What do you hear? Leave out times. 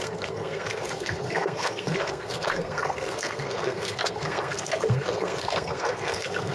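Rain pattering on the kayak and the river surface.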